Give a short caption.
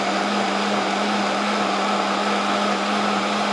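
Nutribullet Combo 1200-watt blender motor running on high, blending sea moss and water into gel.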